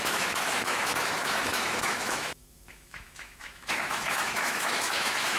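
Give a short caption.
Audience applauding, a dense patter of many hands clapping.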